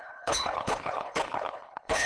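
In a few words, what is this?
pistol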